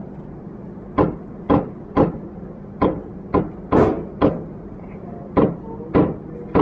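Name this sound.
knocking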